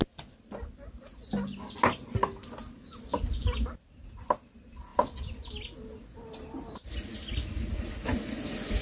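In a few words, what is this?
knife chopping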